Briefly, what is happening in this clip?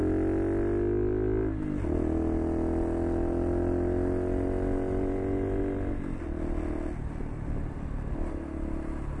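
Honda Cross Cub JA45's 110 cc single-cylinder engine pulling on the move, its note rising in pitch and falling back briefly a few times at the gear changes.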